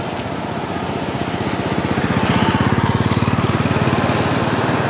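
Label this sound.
engine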